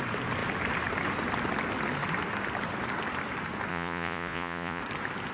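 Audience applauding in a large stone church. The clapping starts all at once, is fullest about half a second in, and then slowly thins out.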